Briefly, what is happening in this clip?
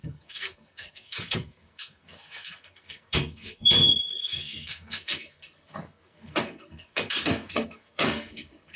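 Screwdriver working at a stubborn screw in a metal fluorescent light fixture: irregular scraping and clicking of metal on metal.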